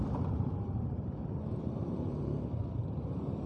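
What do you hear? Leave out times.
Motorcycle running at low speed in slow traffic: a steady engine rumble mixed with road and wind noise.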